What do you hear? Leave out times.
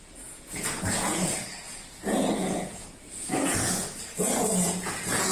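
A Shih Tzu and a French bulldog growling at each other as they play-fight, in irregular bursts that run on almost without a break.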